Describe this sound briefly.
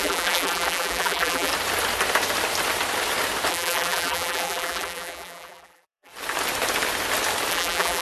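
Hard, heavy rain: a dense, steady hiss of falling drops.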